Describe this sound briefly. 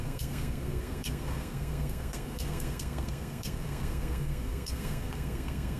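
Computer mouse clicking, about a dozen short, sharp clicks at uneven intervals.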